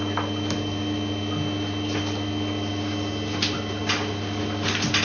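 Steady electrical hum from the powered speakers and computers, with a faint high whine over it. A few light clicks and rustles of handling come through, the strongest cluster near the end.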